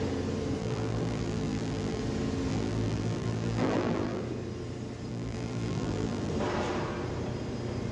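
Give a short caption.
Machinery of a concrete kerb stone production line running: a steady mechanical hum with a droning tone, broken by several sharp knocks.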